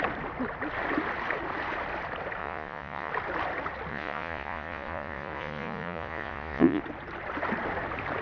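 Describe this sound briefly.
Water sloshing and splashing with a steady noisy wash and scattered short, sharp splashes or knocks.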